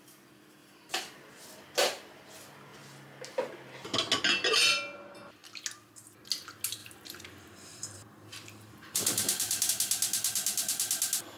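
Gas cooktop burner's electric igniter clicking fast and evenly, about nine clicks a second for a little over two seconds, until the burner lights under the pot. Earlier, a few knocks and a brief clatter of kitchen handling.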